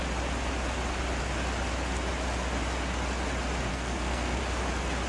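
Steady heavy rain hissing on the road and vehicles, with a constant low hum underneath.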